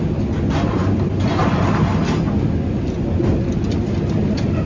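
Steady mechanical rumble of an airport bag room's baggage conveyor system, with several short knocks and clatters over it.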